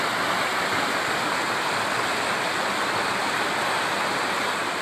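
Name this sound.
river rapids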